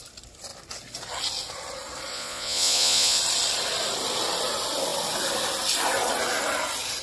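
Water from a garden hose spray nozzle running into a plastic mixing bin to wet bagged mortar mix, a steady hiss that grows louder about two and a half seconds in and eases slightly near the end.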